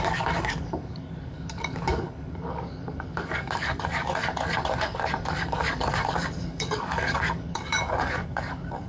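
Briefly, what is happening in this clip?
A spoon stirring a thick char siu marinade in a bowl, scraping and clinking rapidly against the bowl's sides.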